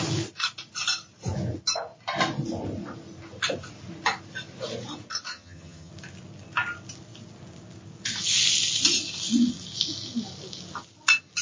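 Metal spatulas clicking and scraping on a steel teppanyaki griddle. About seven and a half seconds in, a loud sizzle that lasts about three seconds as seafood goes onto the hot plate, followed by a few sharp taps.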